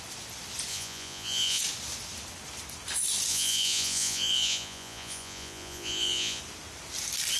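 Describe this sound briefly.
A dog sniffing and rustling through leafy plants and mulch, in short noisy bursts.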